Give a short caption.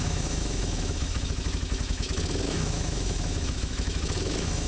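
Suzuki Raider 150's single-cylinder four-stroke engine running on a newly fitted OKO 28 mm carburettor, being tested. It idles steadily.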